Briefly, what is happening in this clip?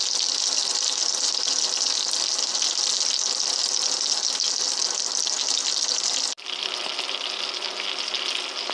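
Sausage links sizzling in hot oil in a frying pan, a dense crackling sizzle.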